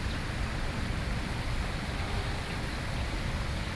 寶斗溪, Baodoucuokeng, Linkou Dist. - Stream
Stream, birds
Sony PCM D50